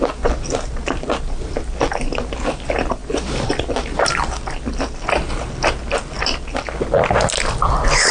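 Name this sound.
eating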